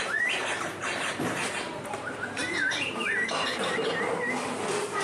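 Rose-ringed parakeets chattering: short rising chirps and a run of wavering whistles in the middle, with scratchy clicks between the calls.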